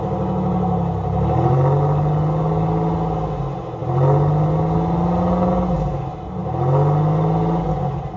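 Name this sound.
car exhaust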